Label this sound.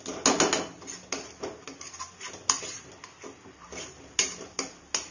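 spatula and pan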